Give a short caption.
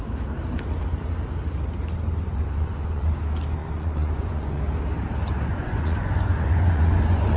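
Street traffic.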